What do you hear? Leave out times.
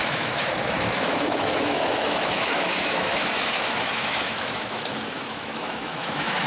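Model trains running on a 00 gauge layout.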